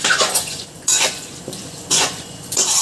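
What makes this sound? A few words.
spoon and pot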